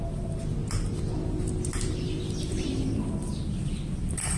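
Small metal clicks from handling the Beretta 950 pistol's trigger and its spring: two light clicks about a second apart, then a louder clack near the end as a small part is set down on the bench.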